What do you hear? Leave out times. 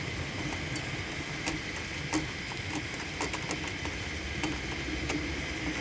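Automatic car-wash rotating brushes scrubbing a car under water spray: a steady whirring, swishing wash noise with scattered sharp ticks and slaps.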